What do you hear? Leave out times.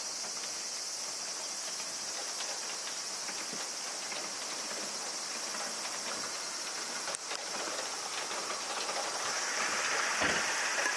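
Insects shrilling in a steady high-pitched drone.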